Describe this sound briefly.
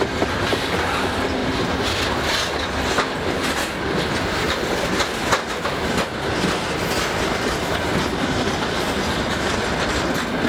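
Freight train of covered grain hopper wagons rolling past close by at speed: a steady heavy rumble of steel wheels on the rails with a continual irregular clatter of clicks as the wheelsets pass.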